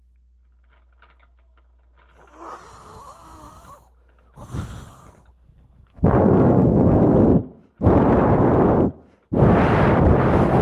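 A man imitating a howling storm wind: first a wavering vocal howl, then three long, loud blasts of breath blown into a microphone with short gaps between them, overloading it.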